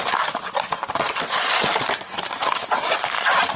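Cardboard trading-card blaster box being opened by hand and its wrapped card packs pulled out: dense crinkling and rustling of the pack wrappers and box flap, with many small clicks. A light knock near the end as the box is set down.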